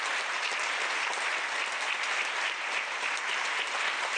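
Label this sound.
applause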